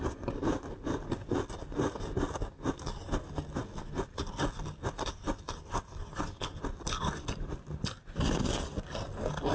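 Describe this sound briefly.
Soft, frosty ice being bitten and chewed close up: a steady run of fine, crackly crunches.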